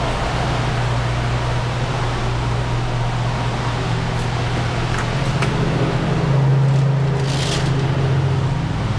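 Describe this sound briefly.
Steady low machine hum of a convenience store's refrigerated drink coolers.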